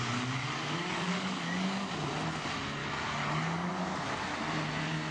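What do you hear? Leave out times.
Audi A4 saloon driven hard on a loose dirt rally stage: the engine revs up and falls back several times through gear changes, over a hiss of tyres on gravel.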